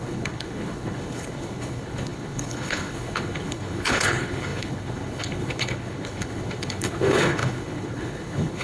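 Scattered plastic clicks and snaps of memory modules and their slot latches being handled in an HP ProLiant DL360 G7 server's DIMM slots, with a louder double click about halfway through and a longer scraping click a little later.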